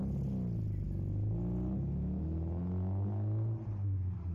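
Mercedes-Benz 190E in DTM racing livery accelerating away hard, its engine revving up in pitch and dropping back at each gear change several times over.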